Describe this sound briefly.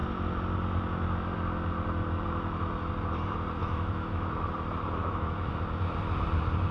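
Quad bike (ATV) engine running under way over snow.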